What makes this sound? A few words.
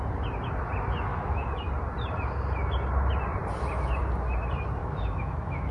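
bird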